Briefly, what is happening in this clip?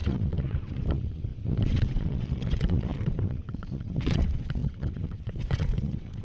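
Mountain bike descending a dirt downhill trail at speed: heavy wind rush on the camera microphone over the rumble of tyres on dirt, with frequent sharp clatters from the bike over bumps and jumps.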